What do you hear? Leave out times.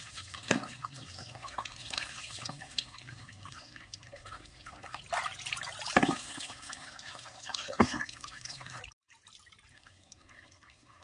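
Sweet potatoes being washed by hand in a plastic basin of water: splashing and sloshing, with sharp knocks as the tubers hit the basin.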